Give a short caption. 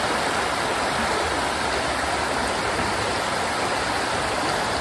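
Shallow rocky creek flowing over riffles: a steady, even rush of water.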